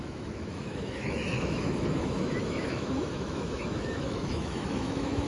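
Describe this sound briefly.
Sea surf washing up a sandy beach: a steady rush of breaking waves and foam, with some wind on the microphone.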